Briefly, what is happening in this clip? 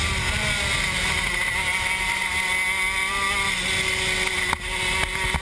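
TM K9c 125 cc two-stroke shifter kart engine at racing speed, heard onboard. Its pitch climbs and falls through corners and gear changes, dropping sharply at several downshifts.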